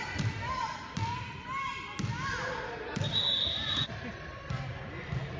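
Basketball being dribbled on a hardwood gym floor, a sharp bounce about once a second, with children's voices around it.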